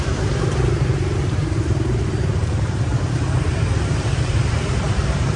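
Steady street traffic: motorbike and car engines running past, a continuous low rumble.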